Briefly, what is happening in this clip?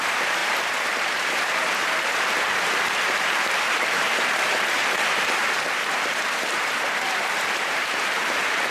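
Large audience applauding steadily after the piece ends.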